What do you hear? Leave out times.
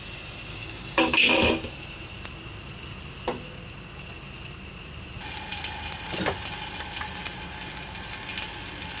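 Oil in a wok sizzling faintly.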